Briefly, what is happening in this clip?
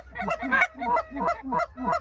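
Goose honking and clucking.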